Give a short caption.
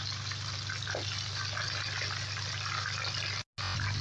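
Fish curry bubbling and sizzling in a pan: a steady hiss dotted with small popping bubbles, over a low steady hum.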